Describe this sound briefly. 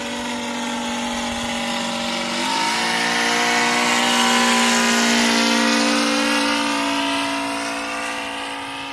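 Engine of a quarter-scale radio-controlled Stearman biplane in flight, a steady drone.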